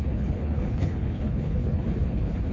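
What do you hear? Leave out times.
Jet airliner cabin noise during the descent to land: a loud, steady rumble of the engines and rushing air, heard from inside the cabin, with a faint steady hum above it.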